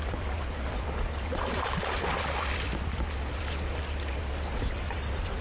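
Riverbank ambience: a steady low rumble under faint running-water noise, with a short burst of splashy noise about one and a half seconds in.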